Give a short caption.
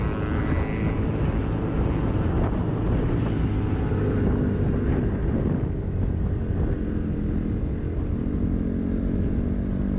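Small motorcycle engine running at road speed, heard from on board the bike, its note rising and falling with the throttle. Heavy wind buffeting on the microphone runs under it throughout.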